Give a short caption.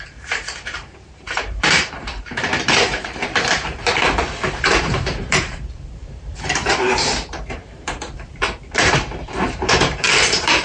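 Hard plastic Playmobil train cars being handled and clipped together: irregular clicks, knocks and light rattles of plastic parts.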